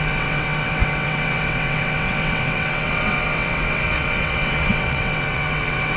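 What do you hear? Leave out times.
A steady hum made of several steady tones.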